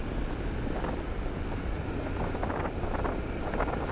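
Wind buffeting the microphone on a moving Honda NC750X motorcycle at road speed, with the bike's parallel-twin engine and tyre noise running steadily underneath.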